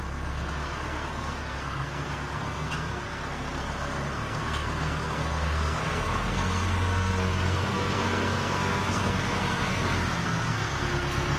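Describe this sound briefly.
Case IH Farmall 55A tractor's diesel engine running steadily as the tractor drives and works its front loader, its pitch rising and falling with the load.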